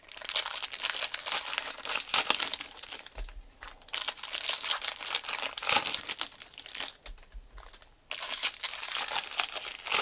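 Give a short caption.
Foil trading-card pack wrappers crinkling and tearing open, with cards shuffled and handled, in irregular bursts of rustling.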